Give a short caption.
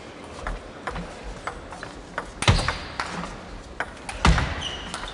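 Table tennis rally.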